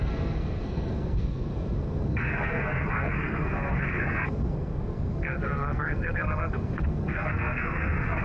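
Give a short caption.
Airbus A220 cockpit during the takeoff roll: a steady low rumble from the Pratt & Whitney geared turbofans at takeoff thrust and from the wheels on the runway.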